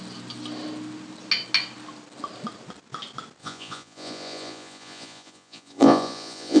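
Glass bottle of blue curaçao being handled: two small clicks as it is uncapped, a few light ticks as it pours into a glass, then a loud sharp knock with a short ring about five and a half seconds in, and a second clink near the end, as glass meets the granite countertop.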